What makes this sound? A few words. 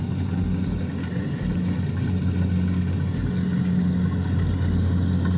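combine harvester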